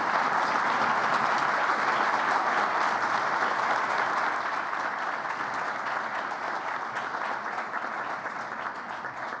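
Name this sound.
applause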